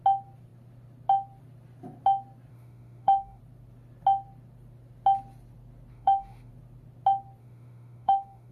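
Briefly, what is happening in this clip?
STANIOT WiFi/4G home alarm system beeping its exit-delay countdown while it arms.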